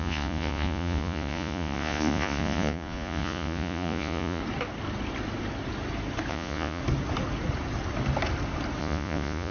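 Muddy meltwater rushing along a ditch into a grated culvert inlet, with scattered splashes and knocks as a long-handled hooked pole is worked through the water at the grate, a louder cluster of splashes about two seconds in.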